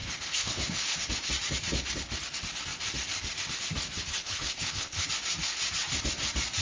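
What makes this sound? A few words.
vacuum cleaner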